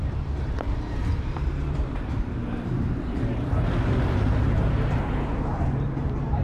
U-bahn station, Rosa Luxemburg Platz, Mitte, Berlin, Germany - walking, silence, train comes
Sonopoetic paths Berlin